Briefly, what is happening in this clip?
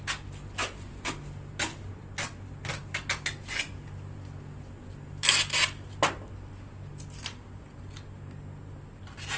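Adhesive plaster tape being pulled and cut into strips to secure a drain dressing: a series of short, crisp snips and crackles in irregular clusters.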